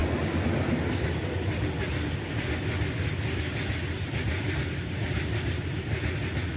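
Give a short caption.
A rake of BCNA covered goods wagons rolling past at speed: a steady rumble with repeated clatter of wheels over rail joints.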